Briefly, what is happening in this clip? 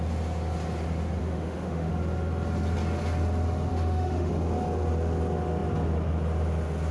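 CAT 299D3 compact track loader's diesel engine running steadily under load, driving its Cimaf forestry mulcher head, with a whine that drifts up and down in pitch. Brush and saplings are being shredded, heard as several short crackling bursts.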